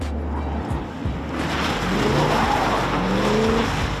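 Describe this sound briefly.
Holden Commodore SS-V Redline's 6.2-litre V8 revving up and backing off over and over as the car is thrown through a slalom.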